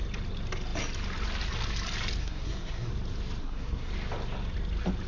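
Water splashing and trickling as a live-bait net is lifted and worked in the water against a boat's side, loudest about two seconds in, over a steady low hum.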